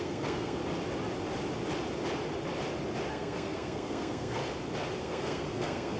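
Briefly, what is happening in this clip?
Passenger coaches of an express train rolling across a steel truss bridge: a loud, steady rumble with a continuous clickety-clack of wheels passing over rail joints.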